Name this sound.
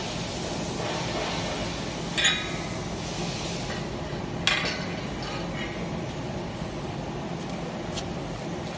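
metal clank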